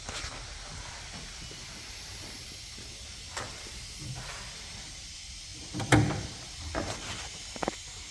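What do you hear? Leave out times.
Bomar automatic metal-cutting bandsaw being switched on at its control panel: a few clicks and knocks of the key switch and controls.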